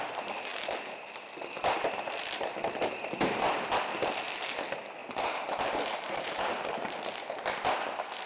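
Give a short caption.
New Year's Eve fireworks: rocket bursts and firecracker bangs going off without a break, many overlapping, with crackling between them.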